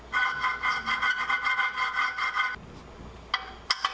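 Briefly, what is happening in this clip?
Hand file rasping back and forth in a steel frame hole on a Ram Rebel pickup, in several bursts of quick strokes with a metallic ring.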